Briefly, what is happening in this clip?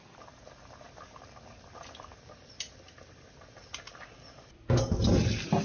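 Chef's knife cutting a red onion on a wooden cutting board: a few single cuts.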